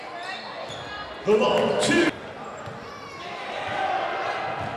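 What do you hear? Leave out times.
Basketball game sound on a hardwood gym floor: the ball bouncing, sneakers squeaking and voices of players and spectators in a large hall.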